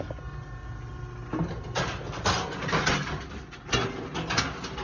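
Steel cattle chute gate and bars banging and rattling, a rapid run of metal knocks starting about one and a half seconds in, as a bull is let out of the chute.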